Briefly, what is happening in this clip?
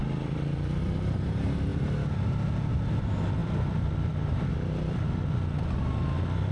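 Triumph Speed Twin 1200's parallel-twin engine running under way, its pitch rising and falling several times as the bike accelerates and slows, with a steady rush of wind noise.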